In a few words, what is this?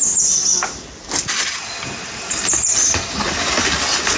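fire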